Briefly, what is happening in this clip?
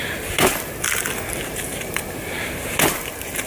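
Bark River Bravo Crusader knife chopping into a thin dead pine trunk.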